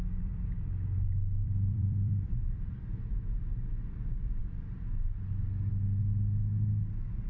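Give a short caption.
Car engine and road noise heard from inside the cabin while driving at speed, a steady low rumble.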